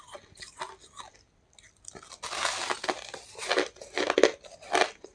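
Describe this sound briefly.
Close-up crunching and chewing of a packed clump of shaved ice.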